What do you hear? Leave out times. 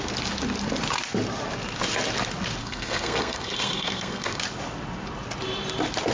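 Plastic wrap and cardboard packing crinkling and rustling in irregular crackles as a glass pot lid is unwrapped and lifted out of its box.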